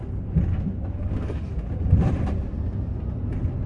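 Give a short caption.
Cabin sound of an Olectra K7 electric bus on the move.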